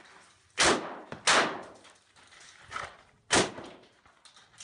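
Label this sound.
shotgun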